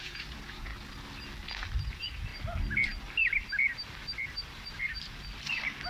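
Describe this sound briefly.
A flock of small birds chirping and twittering in a grove, in short bursts of calls that recur throughout.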